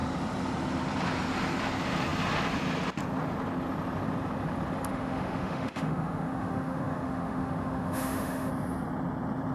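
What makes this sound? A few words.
fire truck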